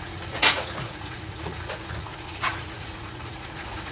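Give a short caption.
Water running from a kitchen tap as a tray is washed with a sponge, with a few sharp clinks of dishes and pans over a steady low hum.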